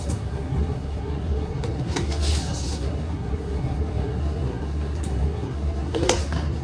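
Steady low kitchen rumble with a few faint clicks as a plastic spoon drops salt into a steel pan.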